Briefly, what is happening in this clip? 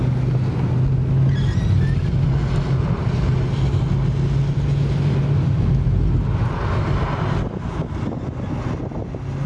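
Car engine running at steady speed, its pitch rising and falling gently, heard from inside the car over the steady hiss of tyres on wet tarmac.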